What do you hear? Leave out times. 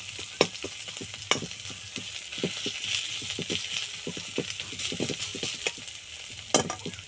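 Onions, chillies and garlic sizzling in hot mustard oil in a kadhai, with a steel ladle scraping and knocking against the pan as it stirs.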